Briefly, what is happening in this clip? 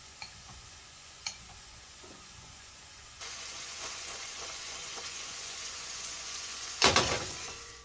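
A run of kitchen work: a brief hiss of running water.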